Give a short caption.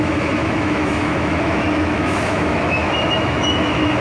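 MTR M-Train metro car running at speed, heard from inside the car: a steady loud rolling noise with a constant low hum.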